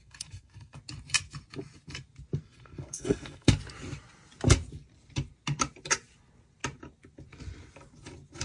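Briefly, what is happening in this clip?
Screwdriver turning screws out of a vintage ITT rotary telephone's metal chassis, with the phone's small parts being handled.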